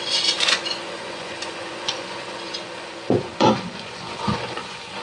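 Wooden spoon stirring grated carrots in a steel pot: soft rustling and scraping, then a few knocks of the spoon against the pot a little past three seconds in, the second one the loudest. A faint steady hum runs under it and stops just before the knocks.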